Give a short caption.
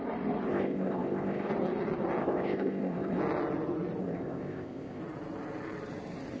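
Jet roar of an Su-30MKI fighter's twin AL-31FP turbofans as it manoeuvres, a rough rumble that slowly wavers in pitch.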